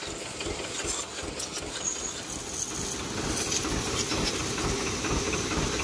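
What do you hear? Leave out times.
Pressure-washer jet hissing steadily as it sprays water onto a tractor's engine bay and tyre.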